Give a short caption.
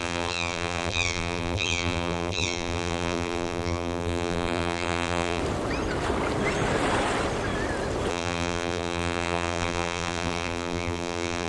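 Steady wash of harbour water and wind.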